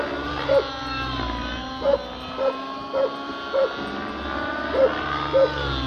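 Radio-controlled helicopter's nitro engine running in flight, its pitch wavering up and down as it manoeuvres. Eight short, loud animal calls in four pairs stand out above it as the loudest sounds.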